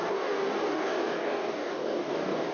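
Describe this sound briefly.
Metro train accelerating out of a station, heard from inside the car.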